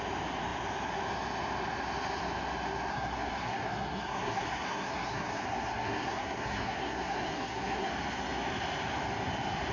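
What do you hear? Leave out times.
Airbus A330-300 twin jet engines at taxi power: a steady rushing noise with a high whine over it, growing slightly louder as the airliner comes closer.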